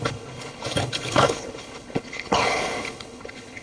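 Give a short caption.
Small clicks, taps and rustles of things being picked up and handled on a workbench.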